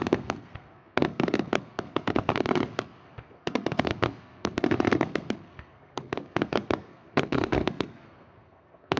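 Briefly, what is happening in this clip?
Daytime aerial fireworks bursting overhead.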